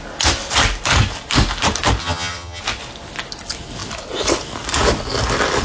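Irregular crunching clicks of someone chewing dry cereal close to a phone's microphone, about a few sharp ticks a second, uneven in loudness.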